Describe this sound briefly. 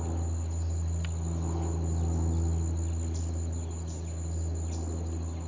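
Steady high-pitched insect drone, like crickets, over a low steady hum, with a few faint clicks.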